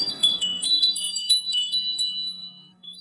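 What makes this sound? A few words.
rumble and chimes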